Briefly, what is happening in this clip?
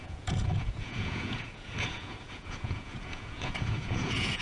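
Handling noise close to the microphone: a gloved hand and clothing rub and knock against the camera, giving irregular rustling with several sharp knocks.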